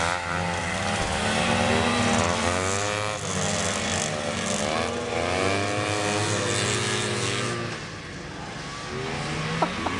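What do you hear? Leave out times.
Several vintage two-stroke snowmobile engines racing at once, their pitches rising and falling as the sleds rev and ease off through the turns.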